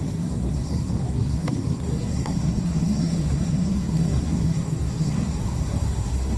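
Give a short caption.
Outdoor ambience.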